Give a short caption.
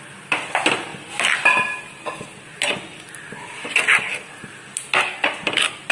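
A spoon knocking and scraping against a cooking pot, irregular clinks, some ringing briefly, as a ground curd mixture is poured and stirred into cooked ash gourd for mor kuzhambu.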